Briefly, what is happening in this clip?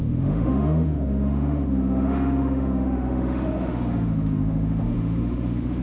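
Car engine running hard and revving.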